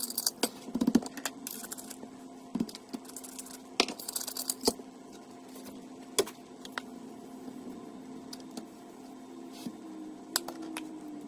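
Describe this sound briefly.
Kitchen handling sounds: a paper towel rustling as a raw steak is patted dry.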